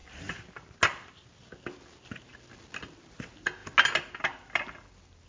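Metal clicks and knocks as master cylinders are handled and pushed into place against a car pedal box: a sharp knock a little over half a second in, scattered ticks, and a quick run of clicks around three and a half seconds in.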